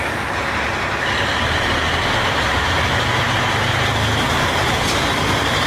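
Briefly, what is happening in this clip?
Diesel engines of JR Kyushu KiHa 40-series railcars rumbling at a station.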